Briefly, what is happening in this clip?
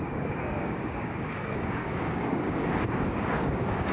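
Airbus A321 jet engines running at takeoff power.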